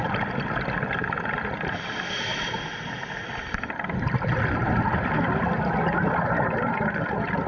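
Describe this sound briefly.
Scuba diver breathing underwater through a regulator.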